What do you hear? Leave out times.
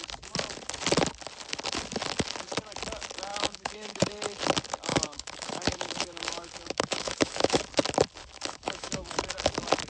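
Dense, irregular crackling and popping on the microphone from a waterproof phone case soaked by falling snow, running throughout.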